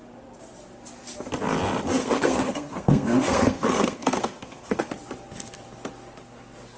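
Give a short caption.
Rustling and scraping handling noise from a handheld camera being moved.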